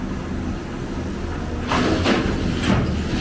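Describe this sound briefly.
Large excavator at work: its diesel engine runs steadily under metallic clanking and scraping.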